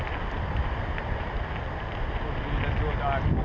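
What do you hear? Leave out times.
Wind buffeting a bike-mounted action camera's microphone while cycling along a path, with a steady low rumble that swells and eases.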